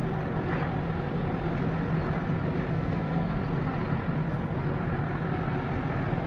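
Steady low rumble and hum of distant city and harbour background, mostly road traffic, even throughout.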